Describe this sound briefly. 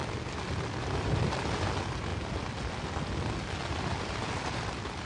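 Steady downpour of rain in a thunderstorm.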